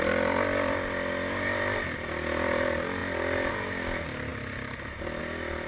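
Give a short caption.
Off-road motorcycle engine revving up and down under load as it is ridden over rough dirt track.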